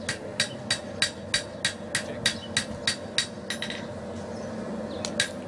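Blacksmith's hand hammer striking hot steel on an anvil in a steady rhythm, about three ringing blows a second. The blows stop for about a second and a half a little past the middle, then resume. A steady hum runs underneath.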